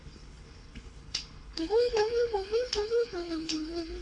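A woman snapping her fingers in a steady beat, about one snap every three-quarters of a second, while humming a wavering tune from about halfway in.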